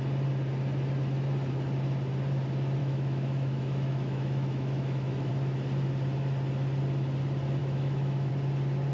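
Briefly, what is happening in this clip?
International 4600 dump truck's naturally aspirated 7.3 IDI V8 diesel droning steadily under way.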